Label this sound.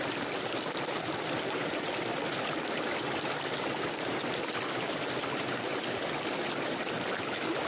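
stream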